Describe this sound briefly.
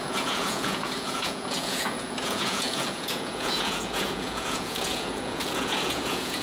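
Automatic walnut-cake baking machinery running: irregular metal clicks, knocks and clatter from the moving molds and mechanism over a steady hum.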